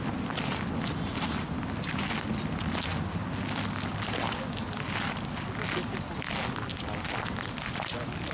Part one of a soundwalk on July 18th, 2010 for World Listening Day in Greenlake Park in Seattle Washington.
WA, USA, 18 July 2010, 12:00